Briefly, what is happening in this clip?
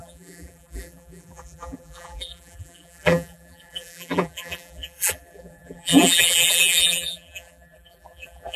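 Kangal sheepdogs in metal-spiked collars moving close by: a few sharp clicks and knocks.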